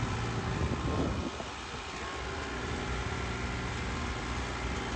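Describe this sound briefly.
Ford 3610 tractor's three-cylinder diesel engine labouring as it pulls a heavily overloaded sugarcane trolley, its pitch rising and falling as it revs.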